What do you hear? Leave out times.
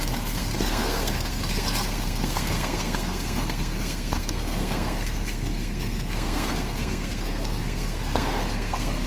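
Horses wading along the edge of a lake, their hooves splashing in the shallow water and stepping on pebbles, over a steady wash of water with a low hum.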